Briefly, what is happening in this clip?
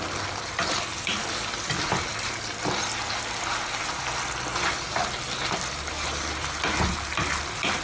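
Chicken pieces in a thick masala sizzling in a non-stick wok, stirred with a spatula that scrapes and clicks against the pan.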